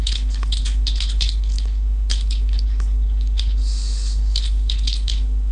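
Computer keyboard typing: irregular single keystrokes with a short pause about midway. A steady low hum runs underneath.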